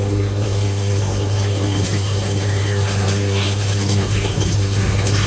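Garlic being grated and scraped on a plastic hand grater over a wooden chopping board: light scratchy scraping and small clicks, over a steady low hum.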